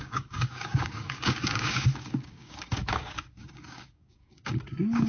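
Cardboard shipping box being pulled and torn open by hand: a quick run of scraping, tearing and crackling as the flaps come apart, stopping about three seconds in.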